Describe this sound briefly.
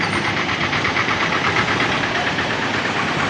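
Passenger bus engine running as the bus crawls past at low speed: a steady, rapid, even engine beat.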